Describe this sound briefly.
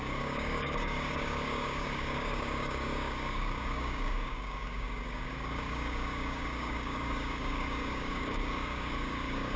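Dirt bike engine running steadily while the bike rides along a rough trail, its engine speed rising and falling slightly.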